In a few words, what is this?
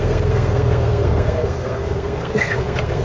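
car engine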